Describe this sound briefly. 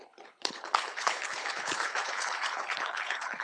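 Audience applauding.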